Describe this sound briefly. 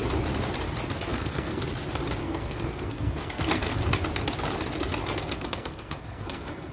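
Domestic pigeons cooing in a flock, over a steady rushing noise with scattered clicks.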